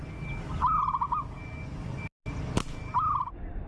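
A short warbling bird call, the same phrase repeated twice about two seconds apart, the kind of lure call used to draw birds to the hunter. A sharp snap comes a little under three seconds in: a rubber-band slingshot being shot.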